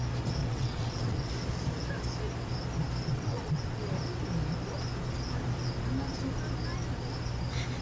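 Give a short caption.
Insect chirping: a continuous, finely pulsing high trill over a low steady hum, with a few faint clicks.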